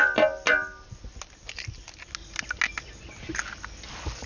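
Eggs rapped against the rim of a large metal cooking pot: three quick knocks that ring briefly within the first second. Then come scattered small cracks and clicks as the shells are broken open over the marinated mutton.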